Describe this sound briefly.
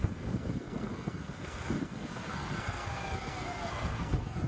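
Fire engine sirens wailing, rising and falling slowly, with several sounding at once, over the low rumble of the trucks' engines.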